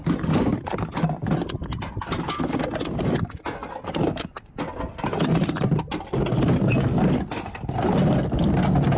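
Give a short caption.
Aluminium drink cans, plastic bottles and cartons clattering and scraping against each other and a plastic recycling bin as a gloved hand rummages through them: a constant, irregular stream of knocks and rattles.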